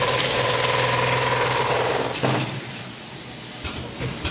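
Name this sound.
breaker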